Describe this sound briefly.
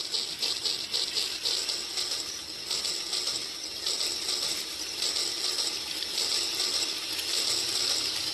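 Rail King battery-powered toy steam locomotive running along its plastic track, its small electric motor and wheels making a fast, even clatter that grows louder as the train comes close.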